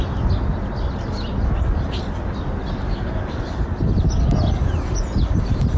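Small birds chirping over a steady low rumble of city noise. From about three and a half seconds in, a run of short, high, level notes joins the chirps, and a few low thumps come near the end.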